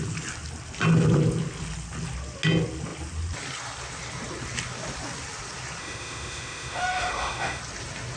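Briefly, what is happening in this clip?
Chopped tomatoes, peppers and onions cooking in a wide frying pan with a soft, steady sizzle.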